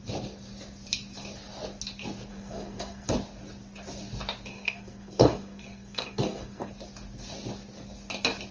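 Gloved hands tossing cubes of bread and biscuit in a bowl: faint, scattered soft rustles and crumbly taps, with two louder ones about three and five seconds in, over a faint steady hum.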